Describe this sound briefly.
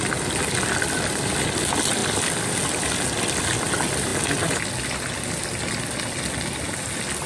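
Battered pieces of puffer fish deep-frying in hot oil in a wok.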